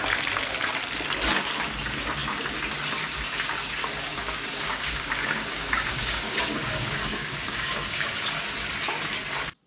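Battered cod fillets frying in a pan of hot oil: a steady, dense sizzle full of small crackles, which cuts off suddenly near the end.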